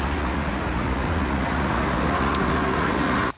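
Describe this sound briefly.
Street traffic noise.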